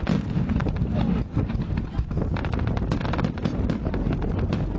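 Fireworks display with aerial shells bursting: a dense run of sharp bangs and crackles, the strongest bang about a third of a second in.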